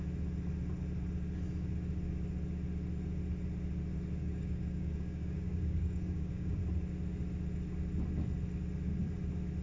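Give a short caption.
Diesel engine and running gear of an AKN VTE/VTA diesel multiple unit, heard on board as a loud, steady low hum.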